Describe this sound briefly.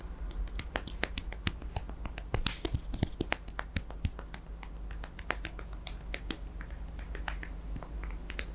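Fingertips and hands tapping and lightly slapping the skin during a face and head massage.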